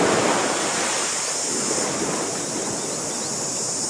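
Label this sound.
ocean waves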